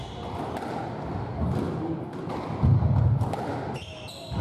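Squash rally: the ball cracking off rackets and the walls, with shoes squeaking and feet thudding on the wooden court floor. Short high squeaks come near the start and again near the end.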